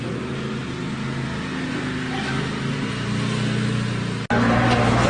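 A motor vehicle engine running, slowly getting louder. About four seconds in, the sound cuts abruptly to louder, noisier background.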